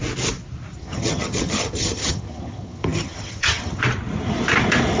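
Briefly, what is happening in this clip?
Soft pastel stick and fingertips stroking and rubbing on paper: a faint run of short scratchy strokes.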